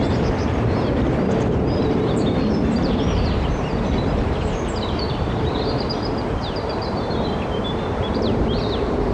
erkrath, neandertal, flughimmel
flugzeugüberflug am morgen im frühjahr 07 - flugachse flughafen düsseldorf
soundmap nrw:
social ambiences/ listen to the people - in & outdoor nearfield recordings